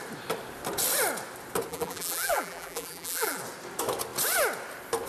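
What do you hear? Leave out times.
Crankcase bolts of a Hero Passion Pro BS6 engine being undone with a tool.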